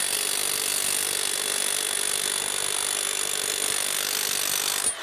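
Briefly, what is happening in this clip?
Electric demolition hammers with flat chisels breaking concrete.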